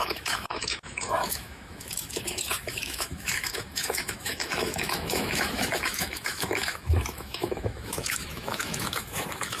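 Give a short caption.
Leopard cub eating raw meat from a dish.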